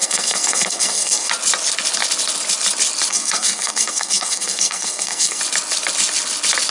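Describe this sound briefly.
Hands kneading sliced beef and onions with bulgogi marinade in a stainless-steel bowl: continuous wet squishing and crinkling with many small clicks.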